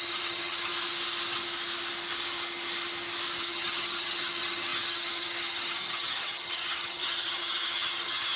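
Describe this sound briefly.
Manual sandblasting table's blasting head working over a lettered slab: a steady, loud hiss of air and abrasive, with a steady low hum underneath from the machine.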